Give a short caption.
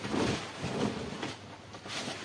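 Banarasi silk saree fabric rustling as it is unfolded and spread out by hand, in a string of irregular swishes.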